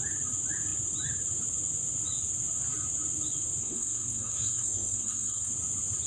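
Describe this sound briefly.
Steady high-pitched drone of forest insects.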